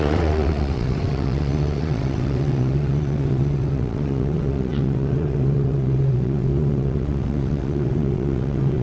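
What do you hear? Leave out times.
Large passenger ferry's machinery running: a steady low rumble with a low hum.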